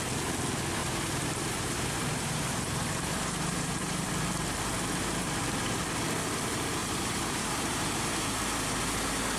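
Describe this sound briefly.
Steady heavy rain, with the low running of truck engines as trucks drive past through floodwater on the road, swelling and fading as they pass.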